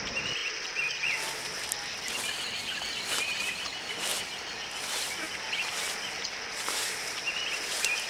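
Outdoor ambience: a steady hiss with faint bird chirps now and then.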